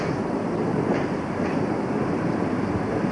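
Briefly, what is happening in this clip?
PKP SP32 diesel locomotive running along the line.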